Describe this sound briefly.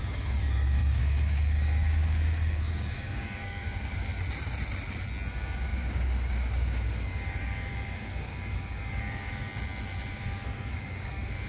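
Kemei cordless electric trimmer running with a steady buzz as it cuts beard hair on the chin.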